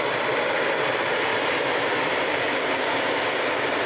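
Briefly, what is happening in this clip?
Harrier jump jet hovering, its Rolls-Royce Pegasus vectored-thrust turbofan running loud and steady, with a thin high whine over the rush of the jet exhaust.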